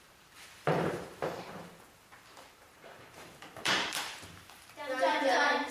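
A few sharp knocks of stage props being handled, then near the end a voice holding one long steady note.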